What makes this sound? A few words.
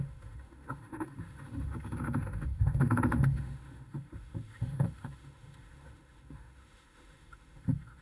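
sailboat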